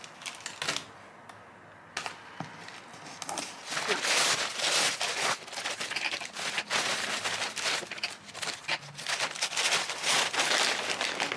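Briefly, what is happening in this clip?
Plastic and paper packaging crinkling and rustling in irregular bursts as groceries are unpacked from a cardboard delivery box.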